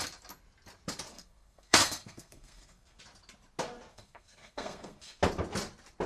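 A ladder being handled and set back up: a string of irregular knocks and clatters, the loudest about two seconds in.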